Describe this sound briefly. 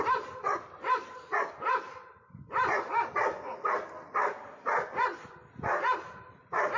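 Dogs barking over and over in quick runs of short barks.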